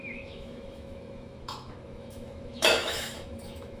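Stainless-steel kitchenware clinking as salt is spooned from a small steel bowl: a light tap, then a louder metallic clank with a short ring about three seconds in.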